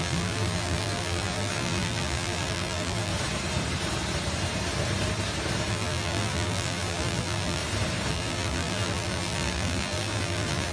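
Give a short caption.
Optical colour sorter running while sorting gorgon nuts (fox nuts): a steady, dense hiss of the machine and the seeds pouring through its chutes into plastic crates.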